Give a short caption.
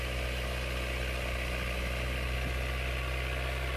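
Longtail boat engine running steadily at speed, with rushing water and wind noise.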